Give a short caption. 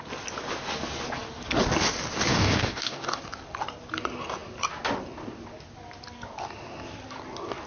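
Close-up eating sounds: crisp biting and chewing of battered fried chicken wings and raw spring onion, a steady run of small crunches and clicks.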